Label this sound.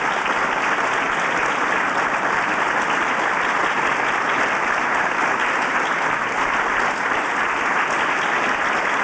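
applause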